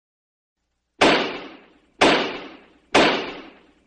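Three identical sharp hits about a second apart, each dying away over well under a second.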